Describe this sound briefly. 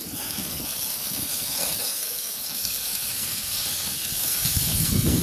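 Hamburger patties and chicken sizzling on a grill, a steady hiss.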